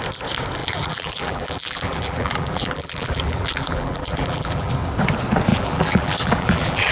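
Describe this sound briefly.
Hands tearing and crumpling dry bark tinder and snapping small twigs while laying a fire.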